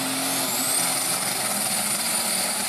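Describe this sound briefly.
Modified pulling tractor's engine running at full power as it pulls the weight sled.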